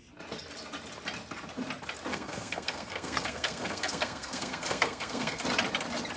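Heavy 570 lb strongman yoke being walked over a gravel dirt path: a dense, rapid clatter and scraping from the loaded frame and the harness-towed sled dragging behind. It grows louder as the walk comes closer, with a sharp knock near the end.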